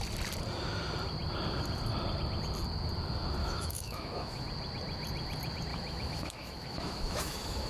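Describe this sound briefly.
Insects droning steadily in one continuous high-pitched note, with a few sharp clicks and knocks along the way.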